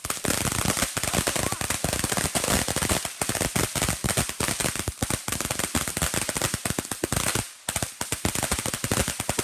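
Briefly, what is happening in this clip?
Ground fountain firework spraying sparks with a hiss.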